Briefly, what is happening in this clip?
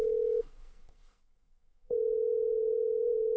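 Telephone ringing tone of an outgoing call.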